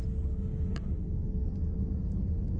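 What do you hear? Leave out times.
Cabin noise of an Airbus A318 airliner landing: the steady rumble of its jet engines and airflow with a steady hum.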